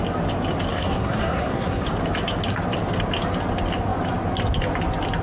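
Hot oil sizzling in a wok as blocks of black tofu deep-fry, with many irregular sharp crackles and pops over a steady hiss.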